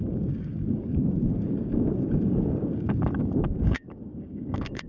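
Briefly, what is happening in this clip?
Mountain bike riding fast over dirt singletrack: wind rushing over the action-camera microphone and a steady rumble of tyres on the trail, with several sharp clicks and rattles of the bike over bumps.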